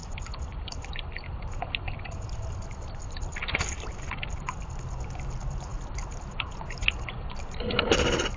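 Small birdbath fountain trickling and splashing, with many little drips over a steady low rumble. A brief, louder rustling rush comes about seven and a half seconds in.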